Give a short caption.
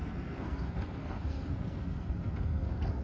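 Sumitomo SH250-6 hydraulic excavator's diesel engine running steadily under working load as it digs and swings, with scattered clanks and knocks from the bucket and from dirt dumped into a dump truck's bed.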